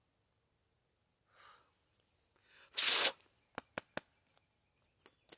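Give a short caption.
A deck of tarot cards being shuffled.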